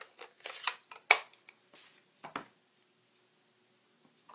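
Light clicks and taps of plastic stamping supplies being handled: a red ink pad case and a clear acrylic stamp block. The loudest is a sharp click about a second in; after a quiet spell, a few more taps come near the end as the stamp is pressed onto the ink pad.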